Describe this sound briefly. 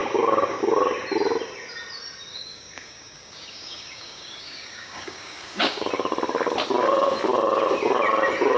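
Mantled guereza (black-and-white colobus) monkeys giving their territorial roaring call. The call comes in three bouts of rapid, rhythmic pulsed roars.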